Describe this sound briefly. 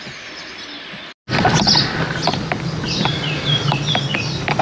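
Outdoor ambience with small birds chirping, broken into short segments by abrupt cuts.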